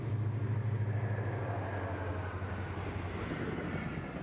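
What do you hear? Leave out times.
A Pakistan Railways express train passing at high speed.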